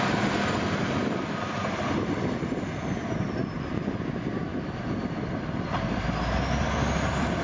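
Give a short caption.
LiuGong B230 crawler bulldozer's diesel engine working under load as the machine pushes soil, with the steady clatter of its steel tracks.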